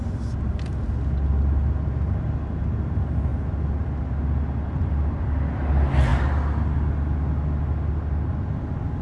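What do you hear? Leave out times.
A 2000 Mercedes-Benz convertible driving with its top down: steady low engine and road rumble.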